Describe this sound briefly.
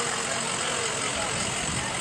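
Shuttle bus driving past close by.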